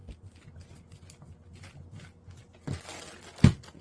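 Wooden rolling pin working over dough sealed in a plastic zip bag: soft crinkling of the plastic, a louder rustle about three seconds in, and two sharp knocks near the end, the first the loudest.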